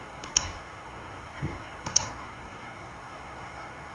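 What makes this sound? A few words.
computer mouse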